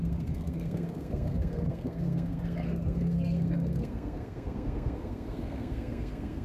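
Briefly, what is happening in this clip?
Canal tour boat's engine running with a steady low hum as the boat passes close, with faint voices.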